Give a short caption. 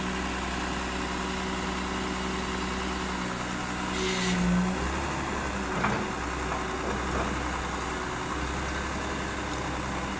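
Volvo crawler excavator's diesel engine running steadily as the boom and bucket are worked.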